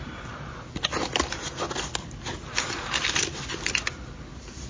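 Small metal locks and keys clicking and clinking as they are handled, set down on a rubber mat and rummaged for in a cardboard parcel, in scattered light clicks with the loudest clink about three and a half seconds in.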